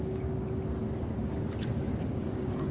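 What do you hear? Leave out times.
A motor's steady drone with a constant hum over a low rumble, with scattered light clicks.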